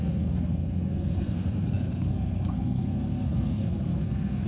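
Lifted 4x4 mud truck's engine running at a fairly steady pitch as its big tires churn through mud.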